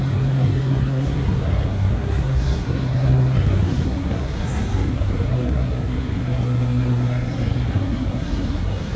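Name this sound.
room rumble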